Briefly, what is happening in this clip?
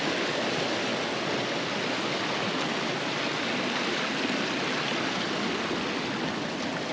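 Creek water spilling over limestone ledges of a low waterfall into a pool, a steady rushing splash. The creek is running low, so the falls have little flow.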